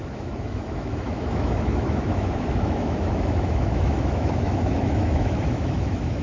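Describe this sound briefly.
Large storm waves breaking on the beach and washing up toward the wall.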